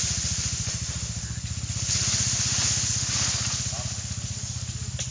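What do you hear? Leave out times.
Steady, low, rhythmic hum of an idling engine, with a hiss that swells and fades over it.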